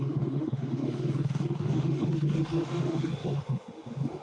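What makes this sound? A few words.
motorcycle engine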